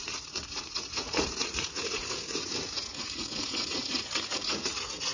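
Water from a hose spattering onto dirt ground: a steady crackly hiss.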